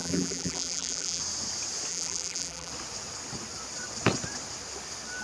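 Steady high-pitched insect chorus, with a single sharp knock about four seconds in and a fainter click near the end.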